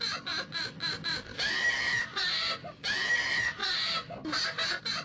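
Witch's cackling laugh in a high woman's voice, in quick staccato bursts about four or five a second, broken twice near the middle by longer drawn-out laughs.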